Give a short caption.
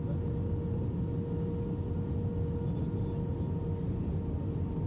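Airbus A320 airliner heard from inside the passenger cabin on the landing approach: a steady loud rumble of engines and airflow with a constant hum tone over it.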